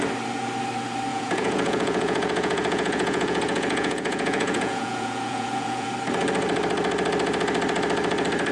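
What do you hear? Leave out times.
Milling machine running with an offset boring head cutting a steel drill-rod cam blank.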